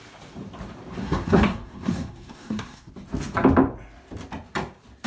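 Acrylic shower base being handled and set into place, its hollow plastic shell knocking and scraping. There are two louder bumps, about a second and a half and three and a half seconds in, then a couple of short sharp knocks near the end.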